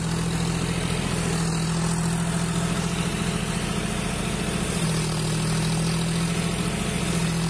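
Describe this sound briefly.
John Deere tractor's diesel engine running steadily under load, driving a tractor-powered rice thresher as sheaves are fed into its drum, a constant loud machine hum with a noisy rushing layer on top.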